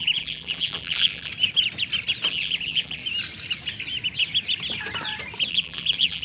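A brood of hungry ducklings peeping rapidly and continuously, many high calls a second, as they crowd around a feeder being filled.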